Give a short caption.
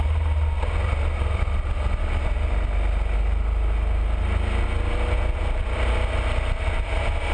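BMW R1200RT boxer-twin engine running under way.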